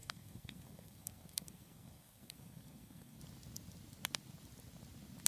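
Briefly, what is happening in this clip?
Log campfire burning and crackling, with sharp scattered pops over a steady low rumble.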